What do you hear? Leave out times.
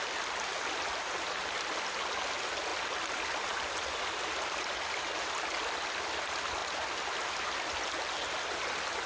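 A creek running steadily: an even, unbroken rush of flowing water.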